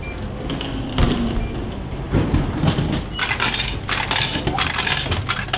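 Drink vending machine in use: coins clinking, a couple of faint short beeps, then a plastic bottle clunking down into the dispensing tray and clattering as it is pulled out.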